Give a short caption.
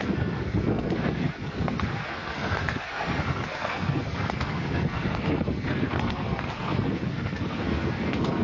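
Miniature railway train running along the track: a steady rumble of wheels on rail with scattered irregular clicks, under a rush of wind on the microphone.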